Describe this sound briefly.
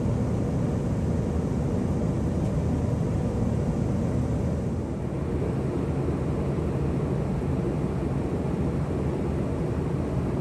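Steady cabin roar of an Embraer ERJ145 climbing out after takeoff: its rear-mounted Rolls-Royce AE3007 turbofans and rushing airflow, heard from a passenger seat.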